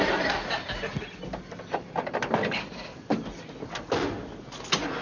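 A series of separate clunks and knocks, several in the second half, after a short stretch of noise at the start.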